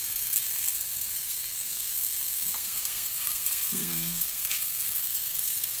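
A batch of gujiyas deep-frying in hot oil in a kadhai: a steady sizzle of bubbling oil.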